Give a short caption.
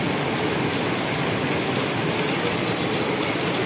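Heavy rain falling steadily, drops splashing on wet paving and puddles.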